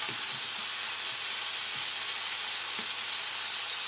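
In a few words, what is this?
frying pan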